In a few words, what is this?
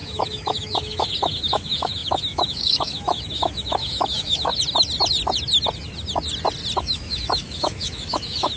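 chicks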